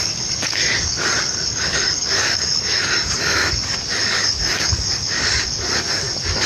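A steady, high-pitched chorus of insects, with soft footsteps on a dirt trail about twice a second.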